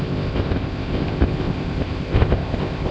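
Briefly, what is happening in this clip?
Wind buffeting the microphone over a steady motorcycle engine note, recorded while riding.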